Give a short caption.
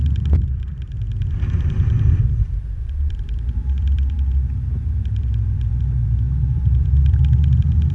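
Low rumble of a small vehicle moving over a snow-covered road.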